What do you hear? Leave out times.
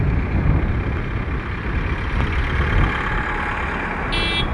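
Steady low rumble of a truck's engine and road noise in slow jammed traffic, heard from the cab.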